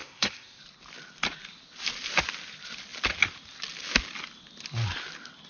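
Digging hoe chopping into stony soil around a spring bamboo shoot, six sharp strikes about a second apart, each followed by the crunch of loosened earth and grit.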